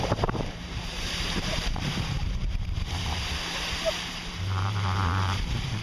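Wind buffeting the microphone over the wash of sea water along a sailboat's hull, with a steady low hum underneath.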